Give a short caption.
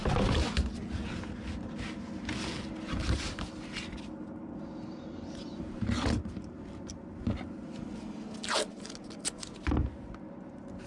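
Packing a comic book for shipping: scattered knocks, taps and scrapes as packing materials are handled, over a steady low hum.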